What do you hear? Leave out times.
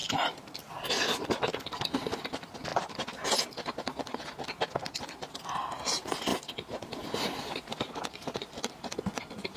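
Close-miked chewing and lip-smacking of soft, fatty braised pork knuckle: many quick sticky clicks and smacks, with no crunch.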